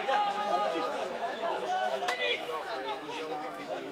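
Overlapping chatter of spectators and players' voices at an outdoor football pitch, with one sharp knock about two seconds in.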